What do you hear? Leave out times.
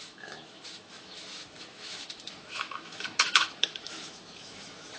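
Clinks and knocks of a spoon, jar and cups as coffee is prepared.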